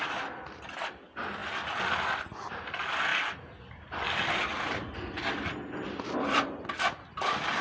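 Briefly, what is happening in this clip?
Irregular rubbing and scraping strokes of a hand tool working wet texture paint on a textured exterior wall. A passing vehicle.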